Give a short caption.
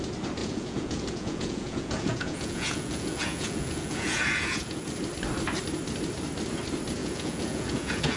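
Steady mechanical rumbling with continual irregular clicking and rattling.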